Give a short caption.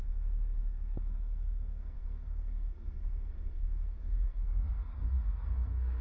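Jet ski running across open water, heard from a mount on the craft: a heavy, low wind rumble on the microphone over engine and water noise.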